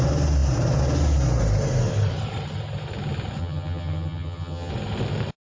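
Toyota Corona's 3S-FE 2.0-litre four-cylinder engine idling, heard from inside the car, running again now that a replacement ECU is fitted after a no-start with no spark. The sound drops in level about two seconds in and cuts off abruptly near the end.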